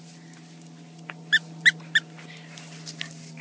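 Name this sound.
dog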